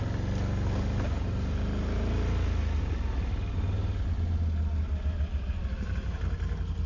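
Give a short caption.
ATV engine running at low speed while riding slowly over rough ground.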